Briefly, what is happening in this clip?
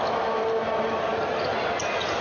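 Live basketball game sound: the ball bouncing on the hardwood court and scattered sharp knocks of play.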